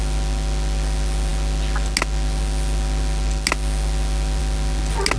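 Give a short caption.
Computer mouse clicks.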